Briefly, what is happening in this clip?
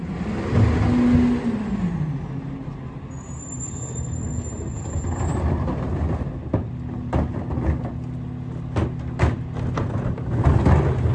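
Battle Motors McNeilus rear loader garbage truck at work: its engine revs up and settles back to drive the hydraulic cart tippers and packer, with repeated bangs and knocks as carts are dumped and trash is thrown into the hopper, and hisses of air.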